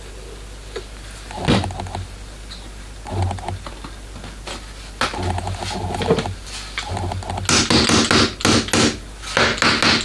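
A soft-faced mallet tapping glued wooden drawer runners down into their slots: a quick run of sharp taps, roughly four a second, over the last five seconds, after a single knock and some quiet handling earlier on.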